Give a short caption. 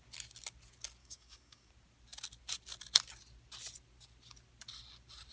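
Scissors snipping through folded copy paper in a run of short, irregular cuts.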